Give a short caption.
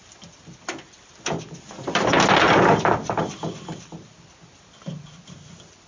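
Handling noises from gear and rope being worked in an aluminum canoe: scattered clicks and knocks.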